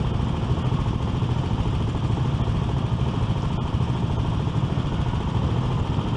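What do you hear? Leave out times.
Small gasoline go-kart engines idling steadily, heard close up from aboard a kart.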